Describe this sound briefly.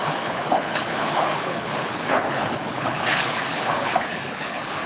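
A large ship running aground under power onto a beach: rushing water with scattered knocks and crunches from the hull.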